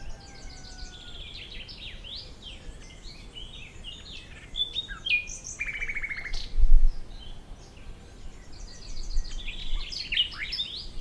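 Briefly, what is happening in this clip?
Songbirds singing.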